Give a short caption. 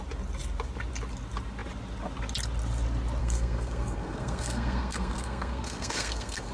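A person chewing fast food close to the microphone, with many small wet clicks and crunches scattered throughout, over a steady low rumble.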